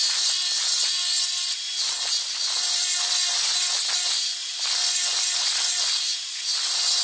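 Router spinning a blue abrasive disc across a granite surface plate, grinding the stone down to level: a steady high hiss with a faint hum that comes and goes.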